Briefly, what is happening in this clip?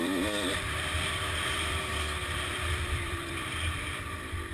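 1997 Honda CR250R's 250 cc two-stroke single engine heard from on the bike.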